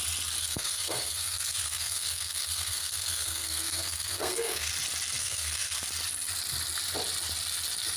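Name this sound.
frying pan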